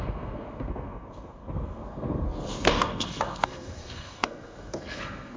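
A deep rumbling boom, like a cinematic logo sting, slowly fading away. Scattered sharp clicks and ticks join it from about two and a half seconds in.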